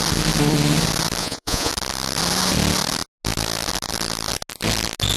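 Live electric blues band with Stratocaster electric guitar and drums, heard faint and choppy, the sound cutting out completely several times.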